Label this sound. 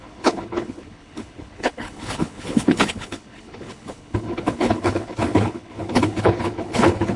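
wire mesh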